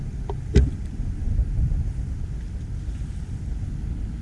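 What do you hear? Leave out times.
Wind buffeting the microphone: an uneven, gusting low rumble.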